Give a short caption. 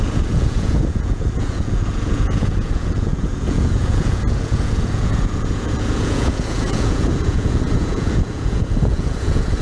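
Honda XRE 300's single-cylinder engine running while riding in traffic, heard as a steady low rumble mixed with wind noise on the microphone.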